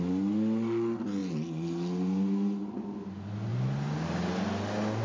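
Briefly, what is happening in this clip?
Ferrari supercar engines accelerating hard through the gears.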